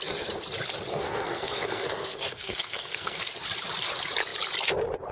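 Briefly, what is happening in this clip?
Water splashing and lapping right at the microphone as it rides at the surface of choppy water, with wind buffeting the mic.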